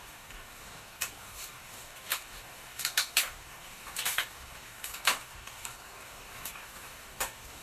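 About a dozen irregular sharp clicks and taps, some in quick pairs, over a faint steady low hum.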